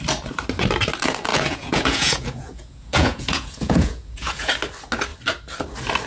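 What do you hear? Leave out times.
Cardboard display box being put together by hand: irregular rustling, crinkling and scraping of folded paperboard and printed paper cards, with light taps as small boxes are set in place.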